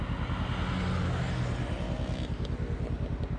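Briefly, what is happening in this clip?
Honda CBR500's parallel-twin engine idling steadily in an even, fast pulse.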